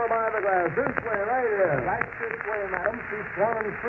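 Speech from an old radio broadcast recording, thin and narrow-band.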